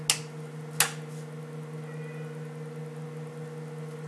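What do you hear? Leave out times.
Steady electrical hum of a microwave oven running.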